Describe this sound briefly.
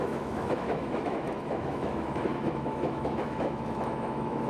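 Jōmō Electric Railway electric train running, heard from inside the carriage: steady running noise with a constant motor hum and the clickety-clack of wheels over rail joints.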